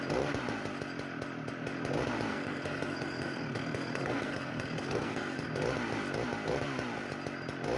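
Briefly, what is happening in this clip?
Modified Jonsered 111S two-stroke chainsaw being started: scattered clicks and two short loud bursts.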